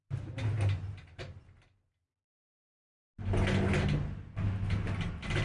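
Industrial sewing machine stitching in two runs: a short burst of about a second and a half, then a longer run of nearly three seconds, each stopping abruptly.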